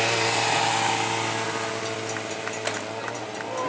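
Sport motorcycle engine running at steady revs, then revving up sharply near the end.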